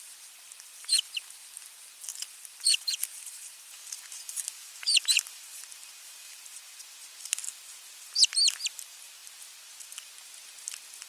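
Ospreys giving short, high-pitched chirping calls in four bursts a few seconds apart, with faint scattered clicks in between.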